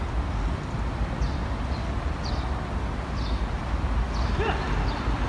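Short high bird chirps about once a second, with one lower call near the end, over a low steady rumble.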